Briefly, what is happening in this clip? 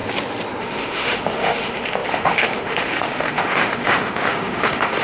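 Bubble wrap and plastic stretch film crinkling as they are cut with scissors and pulled off a flat-pack cardboard box.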